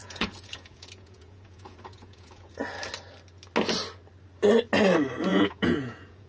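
A man clearing his throat and coughing, loudest for about a second near the end. Before it come a few sharp clicks from handling tools or connectors on the bench.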